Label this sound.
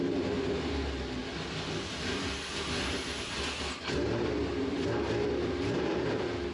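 car engine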